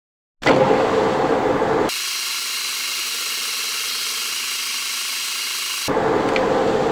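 Manual metal lathe turning a steel workpiece, the cutting tool peeling off long stringy chips as it cuts a taper under power feed: a steady, loud machining noise. It starts abruptly just after the beginning, turns thinner and hissier for about four seconds in the middle, and cuts off dead shortly before the end.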